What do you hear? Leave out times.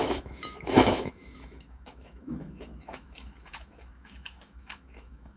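Close-miked slurping of ramen noodles.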